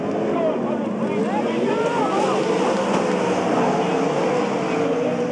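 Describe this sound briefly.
Several V8 sprint cars running around a dirt oval, their engine note swelling and falling in pitch as they pass.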